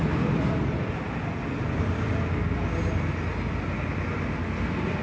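Steady low rumbling background noise.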